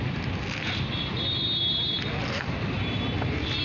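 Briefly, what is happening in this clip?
Busy street ambience: a steady rumble of road traffic with several short vehicle horn toots and voices in the background.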